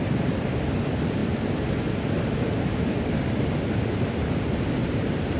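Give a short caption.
Steady rush of flowing river water: an even hiss without breaks or distinct events.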